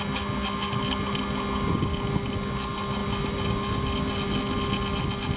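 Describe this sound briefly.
CNC engraving machine spindle running with a fine engraving bit cutting into a metal plate: a steady mechanical hum with several held tones over an even hiss of the cutting.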